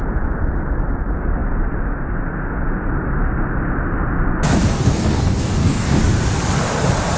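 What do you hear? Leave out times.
Roaring whitewater of a big river rapid, heard from a raft running through it, with waves crashing over the boat and wind buffeting the microphone.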